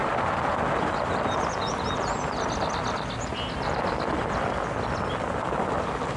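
Pickup truck towing a boat trailer rolling slowly over gravel, its tyres crunching and popping on the stones. Small birds chirp briefly high above it between about one and a half and four seconds in.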